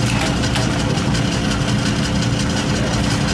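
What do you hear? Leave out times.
Addressograph Graphotype embossing machine running idle between keystrokes: a steady motor hum from its continuously spinning arm, with a few faint clicks.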